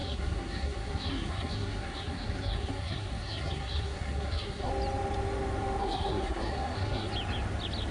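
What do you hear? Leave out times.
Birds chirping and twittering throughout.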